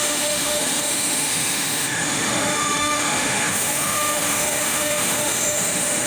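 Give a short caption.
CNC tenoning machine running on wooden rails: a steady whine of its motors over the hiss of cutting and workshop noise.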